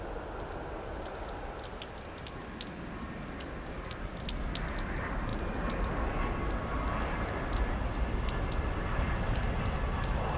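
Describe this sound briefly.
Jet engines of a British Airways Boeing 787-9 (Rolls-Royce Trent 1000) on final approach: a steady rumble with a faint whine that grows louder as the airliner nears and flares to land, over the hiss of heavy rain.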